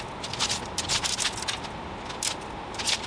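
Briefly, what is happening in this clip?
Scattered light clicks and knocks over a steady low background.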